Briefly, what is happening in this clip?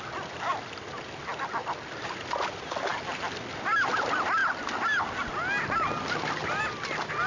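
A flock of gulls calling: many short, arching cries overlapping one another.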